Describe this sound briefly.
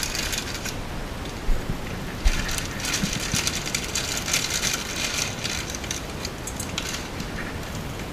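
Plastic packet crinkling in spells as dried noodle nests are handled and pulled from it.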